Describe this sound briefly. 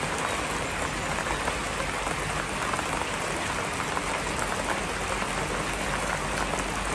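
Steady hiss of rain falling on the surface of a wide, fast-flowing river.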